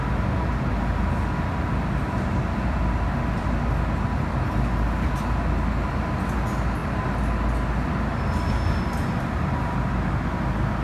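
MTR M-Train (Island Line I-Stock) pulling into a station and slowing to a stop: steady, very noisy running sound with a thin whine. Near the end there is a sharp clunk as the doors open, followed by a couple of steady tones.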